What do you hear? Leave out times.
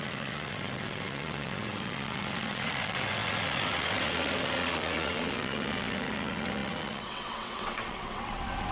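Compact tractor engine running at a steady speed.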